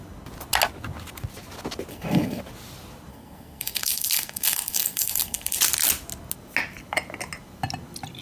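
A sharp click about half a second in, then a quick run of glassy clinks and scrapes from a glass jar being handled. Near the end, iced coffee is poured from a glass jar into a glass of ice.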